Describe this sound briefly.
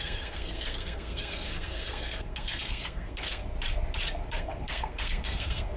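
A spoon stirring runny rabri and scraping around a shallow steel plate.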